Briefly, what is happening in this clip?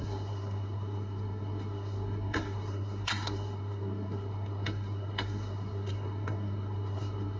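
Dishes and cutlery clinking now and then over a steady low hum.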